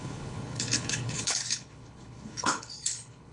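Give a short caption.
Light metallic clicks and clinks as a chrome cover plate is handled and set in place on a Kodak Retina IIIc camera body.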